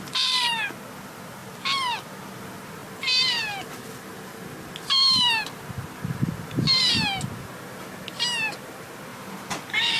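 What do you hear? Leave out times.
Tabby kitten meowing repeatedly.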